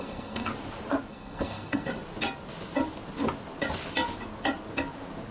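A spatula stirring chopped vegetables in a stainless steel pot, knocking and scraping against the metal about twice a second, some knocks with a brief metallic ring.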